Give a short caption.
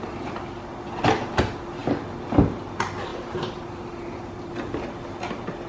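Cardboard packaging box being handled and opened: a series of knocks, scrapes and flap noises as the carton's lid is pulled open.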